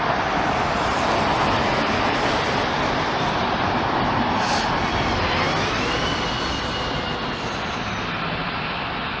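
City buses running past on the bus lane: steady engine and tyre noise, with a faint rising whine about five and a half seconds in as an articulated bus approaches.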